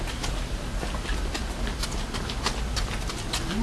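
Footsteps of several people walking on a hard walkway: an uneven patter of sharp clicks and scuffs a few times a second.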